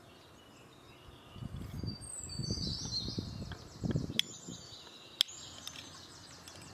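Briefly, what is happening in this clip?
Small birds chirping and singing on and off.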